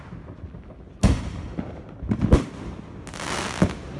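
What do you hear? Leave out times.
Aerial fireworks going off.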